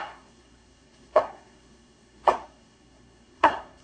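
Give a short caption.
A large kitchen knife chopping through food onto a wooden cutting board.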